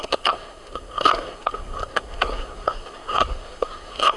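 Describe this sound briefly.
Knife blade slicing shavings off a wooden mallet handle, one short crisp cut with each pull of the wood across the blade held in a knee lever grip.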